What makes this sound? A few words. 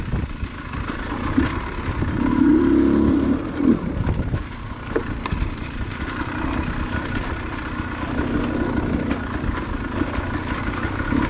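dirt bike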